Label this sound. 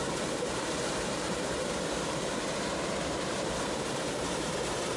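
stream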